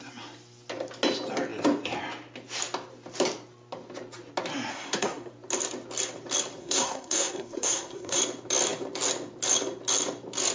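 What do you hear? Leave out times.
Hand socket ratchet clicking as it runs in the bolts of a go-kart rear axle's flanged bearing carrier. Scattered clicks and knocks come first.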